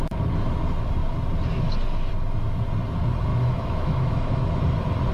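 Steady cockpit noise of a Cessna Citation business jet's twin turbofan engines running at low thrust while it lines up on the runway before takeoff power is set: an even low rumble with a faint steady hum above it.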